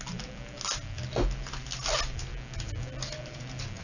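A Topps Series One baseball card pack's wrapper being torn open and crinkled by gloved hands: a few short rips and crinkles, the longest and loudest about two seconds in.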